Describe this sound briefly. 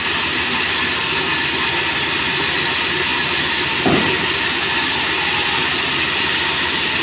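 Sawmill saw machine and roller conveyor running steadily while merbau planks are fed through, a continuous loud mechanical din with a high ringing tone.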